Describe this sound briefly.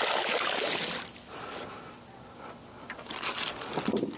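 Lake water splashing and trickling in irregular bursts.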